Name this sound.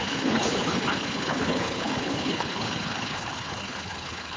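crickets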